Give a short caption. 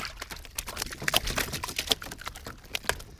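Water splashing and dripping, with many quick knocks and clatters against the kayak, as a freshly landed fluke is handled aboard.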